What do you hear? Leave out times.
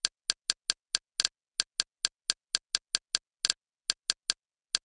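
Kodi menu navigation clicks.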